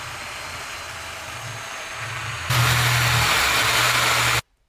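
Electric drill motor running steadily, spinning a rusty threaded part in its chuck. About two and a half seconds in it turns louder with the hiss of a sanding drum grinding rust off the spinning part, then cuts off suddenly near the end.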